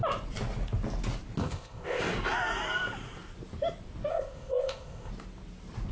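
A cat chasing its tail on a sofa, giving a few short whining cries: one near the start, a wavering one around the middle, then three quick ones in a row, with soft knocks from its scrabbling on the cushions.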